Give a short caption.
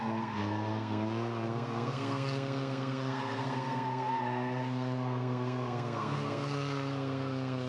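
Two Nissan 240SX drift cars doing tandem donuts.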